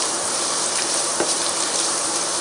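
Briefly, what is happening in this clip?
Minced garlic sizzling steadily in hot oil in a stainless steel pot while it is stirred, frying briefly until it turns translucent.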